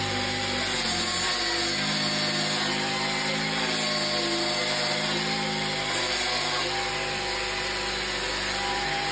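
Angle grinder running against the end of a white boiler flue pipe, grinding a tapered edge onto it so it slips into the rubber seal; the motor's pitch shifts up and down several times as the disc bears on the pipe.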